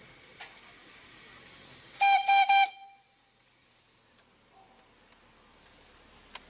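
Miniature-railway steam locomotive's whistle giving three short toots in quick succession about two seconds in, over a steady hiss of steam.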